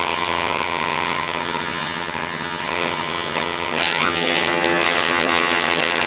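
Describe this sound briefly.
Wood-Mizer LT40 portable sawmill's engine running steadily.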